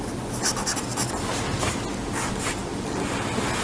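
Felt-tip pen writing on paper: faint, short scratchy strokes in quick, irregular succession as letters are drawn.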